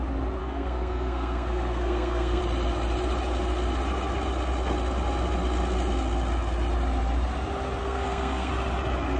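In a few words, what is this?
diesel engine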